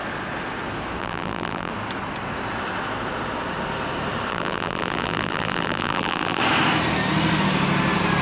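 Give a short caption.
Road traffic driving past, a steady wash of tyre and engine noise.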